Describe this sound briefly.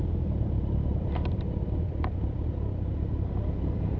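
Motorcycle engine running steadily at low speed as the bike is ridden through slow manoeuvres, heard from a helmet-mounted camera with a low rumble of wind on the microphone.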